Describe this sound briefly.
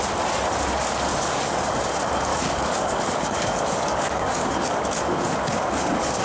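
Welsh ponies' hooves clip-clopping, a run of irregular knocks.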